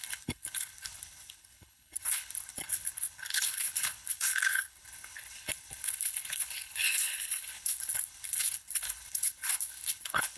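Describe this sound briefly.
Hands squishing and poking slime.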